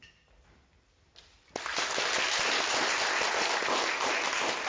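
Audience applause, breaking out suddenly a little under two seconds in, a dense, loud patter of many hands clapping.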